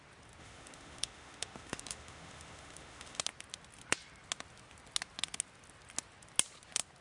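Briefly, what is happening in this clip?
Wood campfire crackling.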